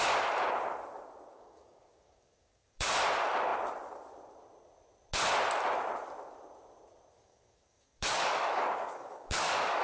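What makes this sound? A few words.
pistol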